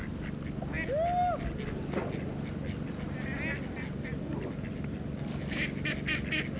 Soundscapes > Nature
054 DMBPARK DUCKS WATER WING-FLAP
Sounds recorded between Jardim Botânico and Convento de São Francisco (Coimbra, Portugal, 2018). Recorded with Zoom H4n mk1, using either built-in mics, Røde shotgun (I forgot which model...) and different hydrophones built by Henrique Fernandes from Sonoscopia.
park, water, ducks, wing-flap